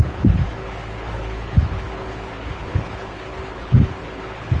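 Soft low thumps at irregular intervals, about six of them, over a steady low hum.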